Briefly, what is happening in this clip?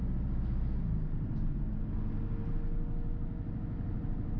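Hino Poncho small bus's four-cylinder diesel engine running under way, with road noise, heard from inside the cabin at the front.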